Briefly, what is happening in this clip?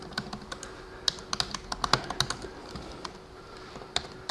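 Laptop keyboard being typed on: faint, irregular key clicks.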